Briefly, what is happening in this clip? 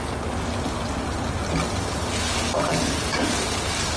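Shredded vegetables stir-frying in oil in a wok: a steady sizzle.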